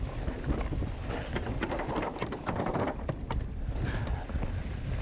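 Wind buffeting the microphone of a mountain-bike rider's camera while descending a rough dirt trail, with tyres rumbling over dirt and rocks and the bike rattling and clacking over bumps.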